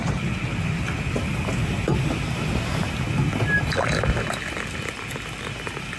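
Tea poured from a teapot into a glass, then hot water running from a samovar's tap into the glass; faint, with one sharp tap about one and a half seconds in.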